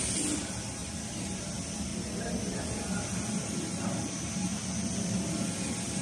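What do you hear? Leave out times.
Large-format roll-to-roll UV printer running.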